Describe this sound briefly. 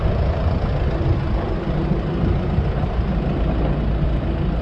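Steady low vehicle rumble with a faint hum and a few sharp clicks.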